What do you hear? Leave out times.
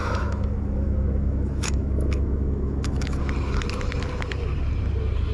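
Steady low hum of distant traffic, with a few sharp clicks from a spinning reel and rod being handled while a spinner lure is fished.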